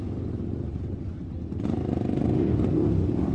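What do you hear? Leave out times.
Toy RC rock-crawler truck's small electric motor and gearbox whirring steadily as it drives, rising and falling a few times.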